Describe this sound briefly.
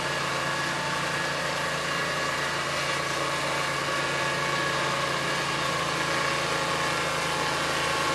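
Peterson Automated Swingblade Mill's 10-inch circular blade sawing through a log over the steady running of the mill's engine.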